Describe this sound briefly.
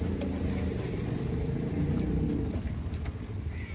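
Outdoor street ambience: people talking in the background over a steady low rumble, with a few light clicks.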